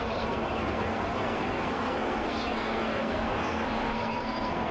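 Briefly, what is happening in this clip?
Steady storm ambience.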